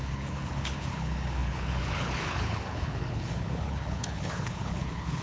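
Street ambience dominated by the low, steady rumble of motor vehicle engines running nearby, with a swell of hiss about two seconds in and a couple of sharp clicks past the four-second mark.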